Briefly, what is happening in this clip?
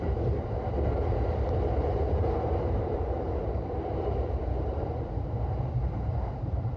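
Running noise of a JR East E233 series electric train heard from the driver's cab at speed.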